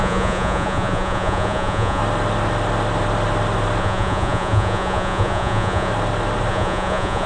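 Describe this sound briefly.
Engine and propeller of a single-engine light aircraft, droning steadily from inside the cockpit in cruise flight. The engine note holds one low pitch throughout.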